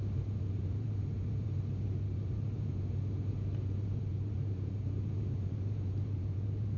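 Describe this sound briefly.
Steady low drone of an ATR 72-600's Pratt & Whitney PW127 turboprops and propellers, heard inside the cabin from a window seat beside the left propeller during the climb after takeoff.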